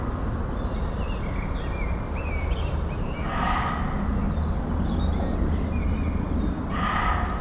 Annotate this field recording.
Trying out a new Primo EM172 boundary mic, hand held, in a local wood at 6pm on a Friday evening. A busy road, 1 Km away on the right (due South), is taking holiday makers to the coast for the weekend. The ever present aircraft are heading to and fro the three main london airports. No wonder the Muntjac deer is sounding a bit cheesed off. Pip power from an LS-10. Shortly after making the recording I was chased home by a heavy rain shower.